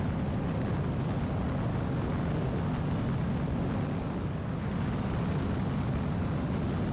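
Steady drone of a Zenith 750 Cruzer light aircraft in cruise flight, its Viking 130 engine and propeller mixed with airflow noise, heard sped up and turned down.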